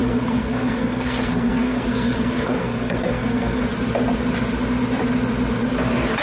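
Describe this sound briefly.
Dishes being washed by hand in a kitchen sink: scattered clinks and knocks of plates and utensils.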